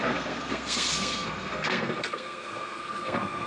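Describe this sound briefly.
Guillotine paper-cutting machine running with a steady hum, with sharp knocks as a stack of notebooks is handled on its steel bed.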